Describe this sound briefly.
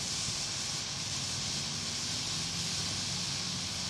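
Vintage Standard Fireworks Silver Spray fountain burning with a steady hiss as it throws out sparks.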